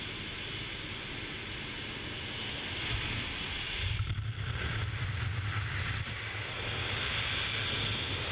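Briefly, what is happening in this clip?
Steady wind noise on the camera microphone.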